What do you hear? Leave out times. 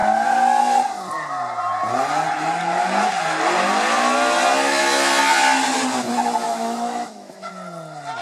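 BMW M3 E30 rally car's four-cylinder engine revving hard, its pitch climbing and falling several times as the car brakes for and powers out of tight bends, with some tyre squeal.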